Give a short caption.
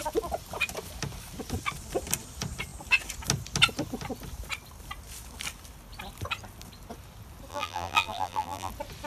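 A flock of Australorp hens clucking in short, soft bursts, with a few louder clusters of clucks now and then, while scratching and pecking in compost litter. Many small sharp ticks and rustles of beaks and feet in the litter run underneath.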